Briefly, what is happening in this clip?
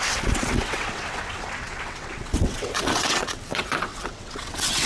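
Paper and thin card rustling and crinkling as cut-out puppets and a paper curtain are handled in a cardboard toy theatre, with a few light taps.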